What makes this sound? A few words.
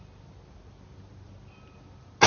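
rifle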